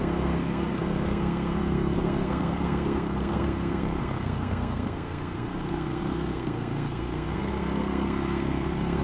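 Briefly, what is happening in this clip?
ATV engine running under way, its pitch stepping up and down with the throttle.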